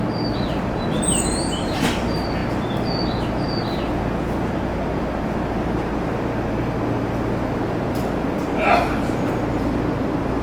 Hikifune train station, platform - birds from speakers
platform on the train station. train idling, announcement, bell indicating train arrival, bird chirps played from speakers (yep, these are not real birds), door closes, train departing. (roland r-07)